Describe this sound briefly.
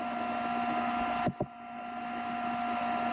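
Steady electrical hum and hiss from the recording setup, with several tones held level.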